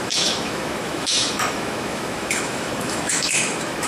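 About half a dozen short, light clicks and taps of small plastic containers being handled: a bottle of rubbing alcohol set down on a tabletop and a small specimen vial being capped.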